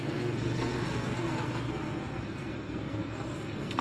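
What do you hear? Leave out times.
Steady low rumble of vehicle noise, with a few light clinks of hand tools on metal.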